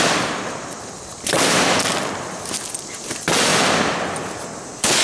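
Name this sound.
gunshot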